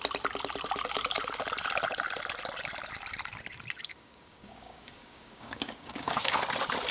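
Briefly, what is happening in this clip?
Isopropyl alcohol poured from its bottle into a plastic measuring cup, the pitch of the pour rising as the cup fills.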